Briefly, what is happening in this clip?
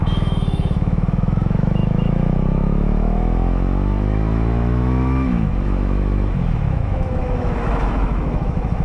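KTM Duke 250's single-cylinder engine running through an aftermarket exhaust, heard from the rider's seat while riding in traffic. It revs up through a gear.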